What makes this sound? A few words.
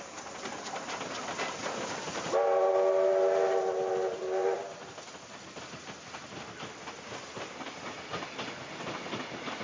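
steam train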